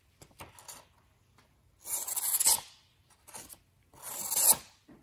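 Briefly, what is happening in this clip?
Buck 381 Trapper pocketknife's small clip-point blade slicing through a sheet of paper: dry, rasping cutting strokes.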